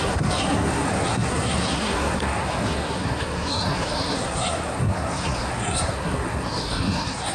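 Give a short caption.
Small birds chirping again and again over the steady low rumble of a passenger train on the line.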